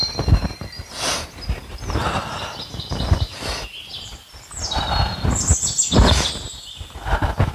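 Forest birds chirping, with thin high calls near the start and again a little past the middle. Under them come repeated rushes of noise and low thumps from a person moving on dry leaf litter.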